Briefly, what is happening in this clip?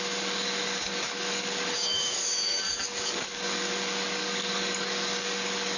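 Spindle moulder (wood shaper) running with a steady hum, its cutter biting into hardwood boards in several loud noisy bursts as pieces are fed past.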